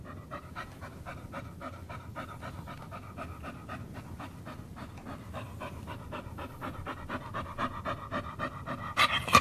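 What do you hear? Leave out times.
A black-and-tan shepherd-type dog panting faintly and steadily.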